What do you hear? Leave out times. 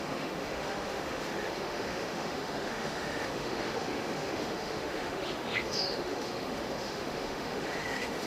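Forest ambience: a steady background hiss.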